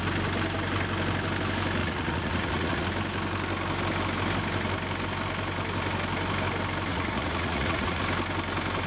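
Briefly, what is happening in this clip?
Engine of a streamlined miniature railway locomotive running steadily as it travels along the track and draws up, a continuous mechanical hum.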